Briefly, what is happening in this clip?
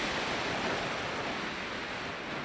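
Steady rush of wind noise from the airflow over an action camera mounted on the nose of a Breta Models Starlite slope-soaring glider in flight. It swells and eases gently as the glider manoeuvres. There is no motor sound.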